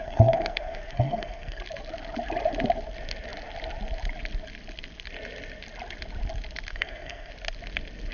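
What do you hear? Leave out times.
Muffled underwater sound picked up by a small camera submerged while snorkeling: water gurgling and sloshing around the camera, with a steady drone and scattered low knocks.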